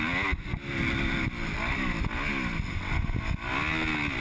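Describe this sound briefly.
A 250cc motocross bike engine ridden hard, revving up and down through the gears and corners.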